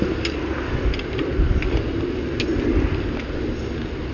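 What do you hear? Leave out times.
Fishing tackle being handled.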